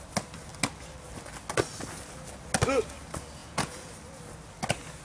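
Rugby ball slapping into players' hands as it is caught and passed, a run of sharp smacks about every half second to a second. A short shout comes about two and a half seconds in.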